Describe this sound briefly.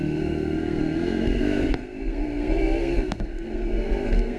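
Pitster Pro 160cc pit bike's single-cylinder four-stroke engine revving as it is ridden hard, its pitch rising and falling over and over as the throttle is worked. Frequent sharp knocks and rattles come from the bike over rough ground.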